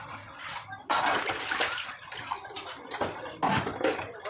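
Dishes being washed by hand in a stainless-steel sink: water and scrubbing, with a sharp clatter of utensils about a second in and another clatter near the end, followed by a smaller knock.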